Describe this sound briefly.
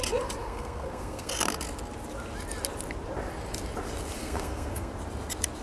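Fixed-blade knife cutting and shaving a green hazel stick: short, irregular scraping snicks of the blade through bark and wood.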